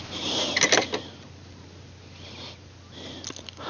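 Breathing close to the microphone during the first second or so, with a few faint clicks about a second in and again near the end.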